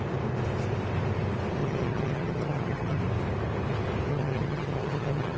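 Long freight train of covered wagons rolling slowly through a rail yard: a steady rumble that does not change over the few seconds.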